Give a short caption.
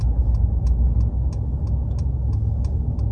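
Car interior at low speed with a steady low rumble from the engine and road.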